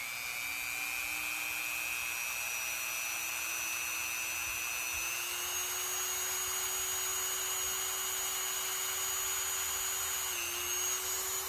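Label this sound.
power tool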